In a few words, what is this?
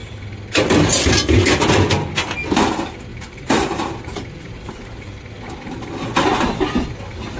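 scrap metal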